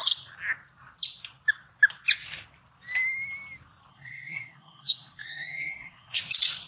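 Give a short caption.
Infant long-tailed macaque crying: short, high-pitched rising whimpers, broken by bursts of rapid squealing cries a few times.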